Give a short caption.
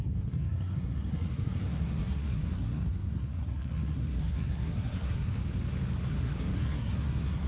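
Utility ATV engine running steadily and evenly at a low pitch, the quad bogged down to its fenders in deep mud.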